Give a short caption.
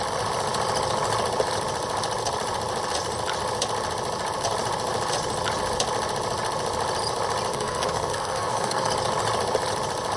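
Steady mechanical clatter with hiss and faint crackle from a film projector running, the usual sound on a transfer of silent film.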